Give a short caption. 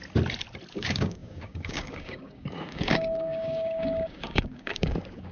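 Scattered knocks and clatter on a small fishing boat.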